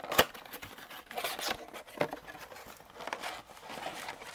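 Packaging of a trading-card blaster box crinkling and tearing as it is handled and opened, with a sharp tap about half a second in and scattered smaller clicks.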